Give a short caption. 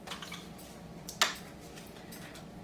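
A refrigerator's ice maker filling.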